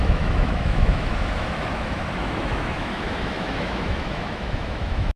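Wind buffeting the microphone with a steady hiss of small waves washing onto the sand. The sound cuts out completely for a moment near the end.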